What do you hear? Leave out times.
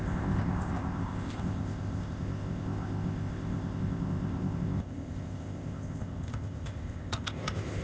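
Small engine of a Hanil farm carrier running steadily, with a few scattered clicks and knocks.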